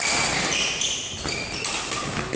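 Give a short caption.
Badminton rally: sharp racket-on-shuttlecock hits at irregular intervals, with short rubber-sole squeaks on a wooden court floor, each hit ringing briefly in a large hall.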